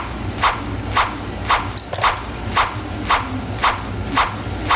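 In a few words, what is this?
clicking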